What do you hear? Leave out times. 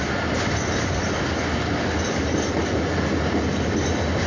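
Express passenger train running through a station at about 115 km/h, heard from an open coach doorway: steady, loud noise of the coach's wheels running on the rails.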